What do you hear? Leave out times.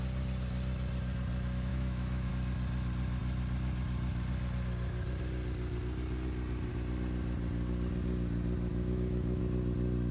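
2010 Honda CBR600RR's 600 cc inline-four idling steadily through an Akrapovic exhaust.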